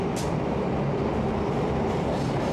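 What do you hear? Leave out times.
Metro train running through a tunnel, heard from inside the carriage: a steady loud rumble and rush of wheels on rails.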